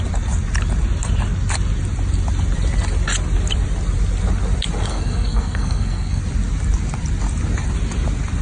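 Baby monkey chewing fruit: a few scattered wet clicks and smacks, the sharpest about four and a half seconds in, over a steady low rumble.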